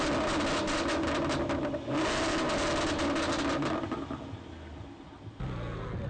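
Jaguar F-Type R's supercharged 5.0-litre V8 revved hard twice through its exhaust, each rev held for about two seconds, then dropping back toward idle.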